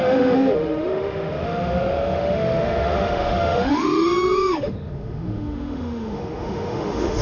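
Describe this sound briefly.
Armattan Chameleon Ti FPV quadcopter's brushless motors and propellers whining, the pitch rising and falling with throttle.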